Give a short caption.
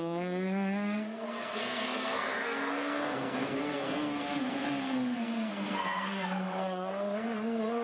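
Rally cars passing one after another on tarmac stages, engines revved hard, the pitch repeatedly climbing and dropping through gear changes and lifts, with tyre squeal as they slide through the bends.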